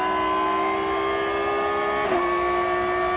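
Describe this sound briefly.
In-car sound of the 2006 BMW M3 GT2 race car's engine running hard at high revs. Its pitch climbs slowly with a few brief gear changes.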